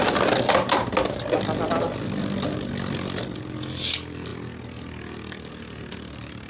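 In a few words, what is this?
spinning top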